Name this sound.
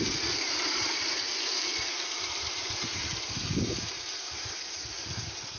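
model steam locomotive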